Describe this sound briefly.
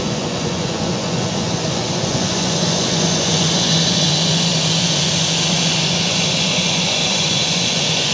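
Airbus A320's jet engines running at taxi power.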